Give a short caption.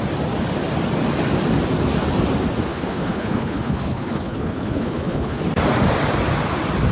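Stormy seaside noise: rough surf and strong wind make a steady rushing sound.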